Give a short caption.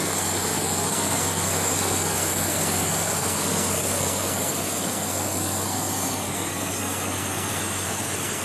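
Heavy diesel engines of a motor grader and trucks running steadily.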